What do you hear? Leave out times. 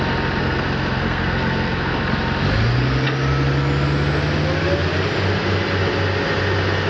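Diesel power pack of a heavy self-propelled modular transporter running.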